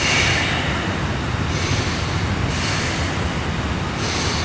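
A man breathing slowly and deeply, two long, soft breaths of about a second and a half each with short pauses between, and another starting near the end.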